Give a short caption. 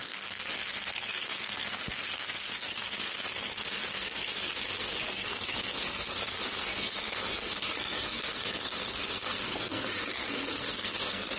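Cornstarch-coated chicken pieces shallow-frying in hot oil in a nonstick pan.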